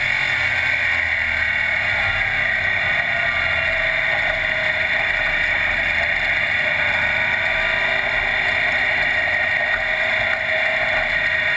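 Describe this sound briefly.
A stock race car's engine heard from inside the cockpit, loud and continuous.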